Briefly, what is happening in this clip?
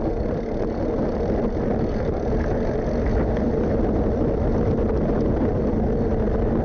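Mountain bike rolling fast down a rough dirt and gravel trail: a loud, steady rush of tyre and trail noise with the frame rattling, and wind on the microphone.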